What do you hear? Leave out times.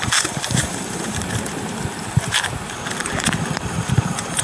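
Underwater sound just below the surface.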